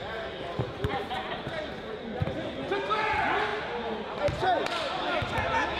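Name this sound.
basketball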